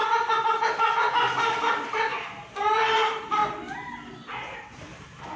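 An animal's long drawn-out call, rising at its start and held steady for nearly three seconds, followed by a second, shorter call about two and a half seconds in.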